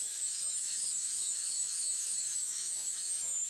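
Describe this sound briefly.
Electric angle grinder with an abrasive disc cutting and grinding a forged steel axe head: a steady high whine whose pitch shifts as the disc bites into the steel.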